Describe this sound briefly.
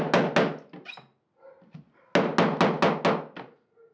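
A chisel being struck repeatedly to chop waste wood from a carved panel.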